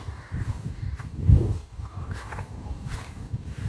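Footsteps and camera-handling bumps from someone walking across grass outdoors, the loudest a low thump about one and a half seconds in.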